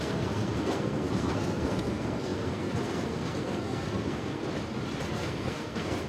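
A freight train of open box wagons rolling past below, a steady rumble with faint repeated clicks of wheels over the rails.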